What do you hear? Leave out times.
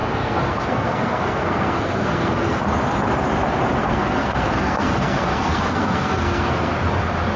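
Road traffic at an intersection.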